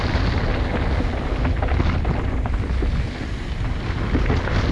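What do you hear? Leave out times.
Wind buffeting a helmet-mounted camera's microphone during a fast mountain-bike descent, with the rumble of tyres on a dirt trail and the bike rattling over bumps.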